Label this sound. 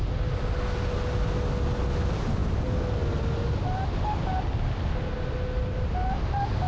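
wind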